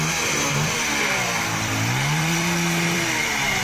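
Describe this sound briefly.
A stationary motorcycle's engine being revved. It is held at high revs, drops, gets two quick blips, falls back toward idle.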